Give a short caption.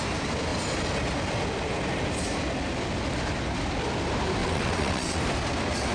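Freight train cars (covered hoppers, tank cars and boxcars) rolling past close by: a steady rumble and clatter of wheels on rail.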